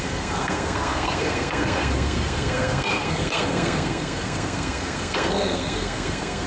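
A long-handled metal ladle stirring a large pot of chicken curry over a wood fire, knocking sharply against the pot about six times at uneven intervals, over a steady sizzle.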